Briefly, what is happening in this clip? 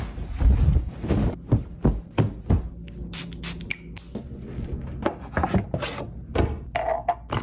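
A run of close-up household handling sounds.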